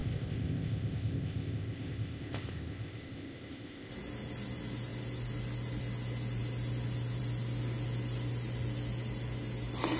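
The plastic power button of a Feel Life Mini-Air 360 mesh nebulizer clicks once at the start and once at the very end. Between the clicks the nebulizer runs almost silently as it mists, and only a faint steady hiss and low hum are heard.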